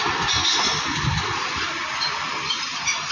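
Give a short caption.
Railway platform noise beside a standing passenger train.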